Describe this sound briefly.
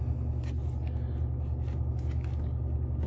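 Zip-tie packaging being cut and pulled off the rear hub of an e-bike: scattered clicks, snips and scrapes as a foam protector comes free, over a steady low hum.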